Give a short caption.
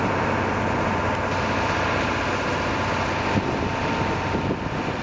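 Minibus engine running hard under load while its rear wheels spin and slip in packed snow, a steady drone mixed with the hiss of the tyres.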